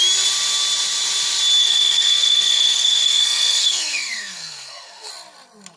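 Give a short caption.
Black & Decker CHV1410L hand vacuum's motor and fan, running on a freshly fitted lithium-ion battery pack, switched on with the housing open.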